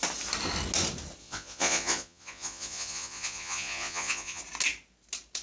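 Handling noise: small plastic parts and wires rustle and scrape as they are handled and taken out of a hinged plastic case. A few sharp plastic clicks come through, two of them close together near the end.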